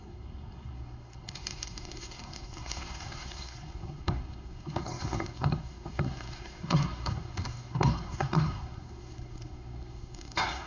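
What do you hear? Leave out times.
A slotted plastic spatula scraping and knocking against a square nonstick frying pan as a thin egg omelette is folded over and rolled. The scrapes are scattered.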